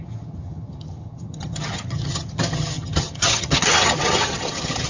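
Clear plastic bags of stock rustling and crinkling as they are handled and pulled from the boxes, with a few sharp knocks among them. This starts about two seconds in and is loudest a little past the middle.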